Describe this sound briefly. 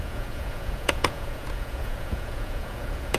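Computer mouse clicking: about a dozen faint, sharp clicks at irregular intervals, several in quick pairs like double-clicks, as text is selected and menus are opened.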